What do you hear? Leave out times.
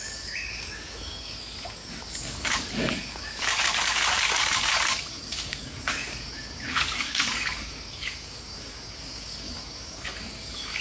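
Tropical forest ambience.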